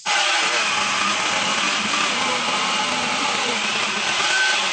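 Handheld power saw starting about a quarter second in and running steadily as it cuts into the wood of a fallen tree's roots.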